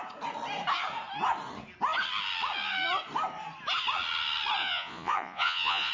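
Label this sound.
dog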